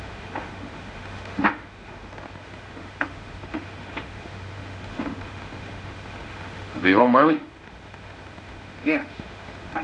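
Steady hiss and low hum of an early-1930s film soundtrack, with scattered soft clicks. A short spoken sound from a man cuts in about six and a half seconds in, and another brief one near the end.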